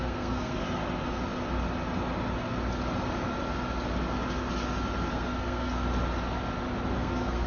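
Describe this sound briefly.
Short-cycle melamine hot press line running: a steady machine drone with a constant low rumble and a steady high whine, and a few faint clicks.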